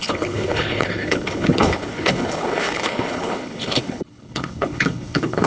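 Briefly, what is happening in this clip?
Handling noise and scattered clicks as someone moves about inside a pickup's cab and climbs out. After a sudden break, sharp clicks from a socket wrench fitted on the door latch striker bolts.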